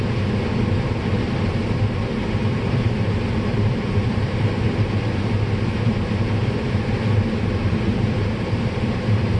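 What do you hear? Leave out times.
Combine harvester running steadily while harvesting dry corn: a loud, even, low machine drone with the rushing of the corn head working through the stalks.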